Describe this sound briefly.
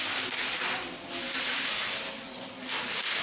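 Plastic bubble wrap and packing tape being cut and peeled off a long package, crinkling and rustling in irregular bursts with a few sharper crackles.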